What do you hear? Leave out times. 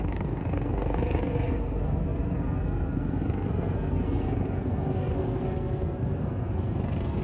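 Steady low rumble of the car carrier ship DEMETER LEADER's machinery as it manoeuvres off the pier on departure.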